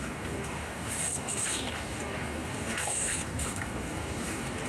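Braided Dyneema line rubbing and rasping through the hands in a few short scratchy strokes as its cover is milked back over a tapered splice, over a steady low rumble.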